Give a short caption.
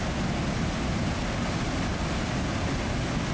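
White water rushing through a narrow rock gorge: a loud, steady wash of noise that does not change.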